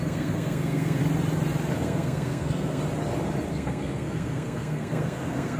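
Road traffic: trucks and motorcycles passing, their engines making a steady low rumble that swells a little about a second in.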